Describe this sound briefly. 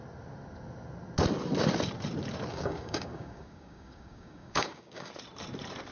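Shotgun firing a sabot slug: a sharp report with a short echoing tail.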